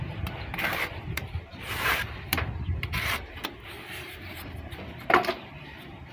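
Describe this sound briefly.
A metal paint scraper scraping and scooping paint against the sides of a plastic bucket, in irregular strokes with a few sharp knocks.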